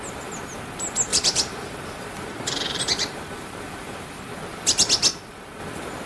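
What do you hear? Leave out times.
Small songbirds calling.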